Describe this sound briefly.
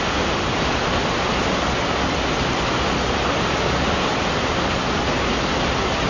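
Heavy rain pouring down steadily, an even unbroken hiss heard from under a station platform's roof canopy.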